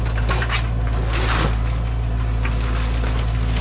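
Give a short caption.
Wood and brush cracking and splintering in irregular bursts over a steady low rumble.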